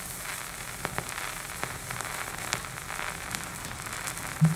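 Vinyl record surface noise picked up by a turntable stylus: a steady crackling hiss with scattered clicks and pops. A louder thump comes near the end.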